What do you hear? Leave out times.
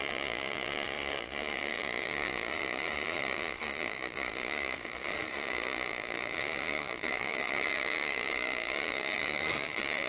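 DSP SDR (Malachite clone) shortwave receiver in AM being tuned across the 49-metre band between stations.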